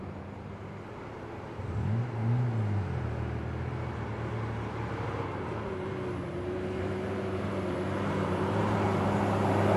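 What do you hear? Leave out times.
Four-wheel-drive off-road vehicles' engines labouring at low speed on a muddy forest track.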